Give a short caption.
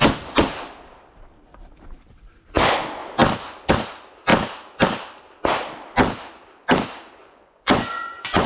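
Glock 17 9mm pistol fired in a long string of about two dozen shots. A quick pair comes first.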